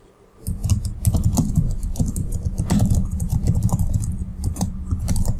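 Computer keyboard typing: a fast, uneven run of faint keystrokes that starts just under half a second in.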